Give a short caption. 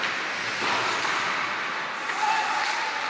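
Ice hockey play in an indoor rink: a steady wash of skating and arena noise, with several sharp clacks of sticks and puck. Voices can be heard in the background.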